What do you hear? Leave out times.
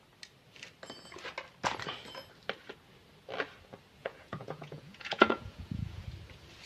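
Scattered clicks, taps and clatters of hands and tools handling a chainsaw.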